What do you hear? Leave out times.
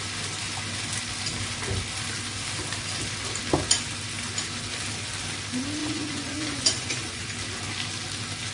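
Meat sizzling on a tabletop Korean barbecue grill pan, a steady hiss, with a few sharp clicks of utensils against dishes.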